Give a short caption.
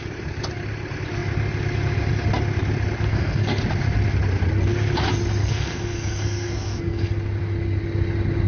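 A tractor engine runs steadily while a McHale trailed bale wrapper wraps a round bale in stretch film and tips it off.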